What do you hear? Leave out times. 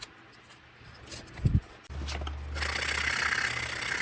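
Scattered clicks and knocks of tools and parts being handled on a workbench.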